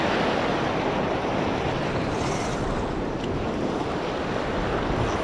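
Sea surf washing against shoreline rocks, with wind buffeting the microphone.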